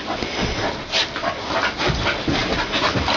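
Two young retriever puppies play-wrestling: scuffling, panting and short dog vocal sounds in an irregular run, louder about a second in and again near the end.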